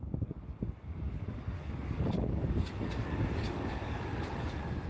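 Kintetsu red-and-white electric commuter train passing close by, its noise swelling from about two seconds in, with a run of sharp wheel clacks over rail joints. Wind buffets the microphone throughout.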